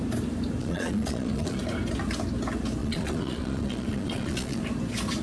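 A spoon stirring cake batter by hand in a glass mixing bowl, clinking and scraping against the glass in faint, irregular ticks.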